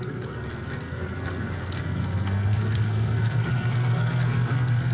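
Small boat engine running with a steady low hum that grows louder from about two seconds in.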